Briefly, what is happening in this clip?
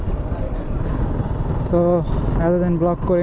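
Motorcycle being ridden, its engine running in a steady low rumble.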